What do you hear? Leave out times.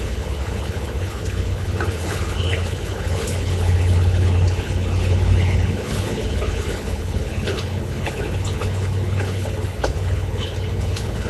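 Chicken curry simmering and bubbling in a pan.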